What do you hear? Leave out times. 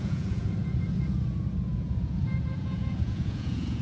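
A steady stream of motorcycles, mostly Harley-Davidson V-twin touring bikes, rumbling past at parade speed.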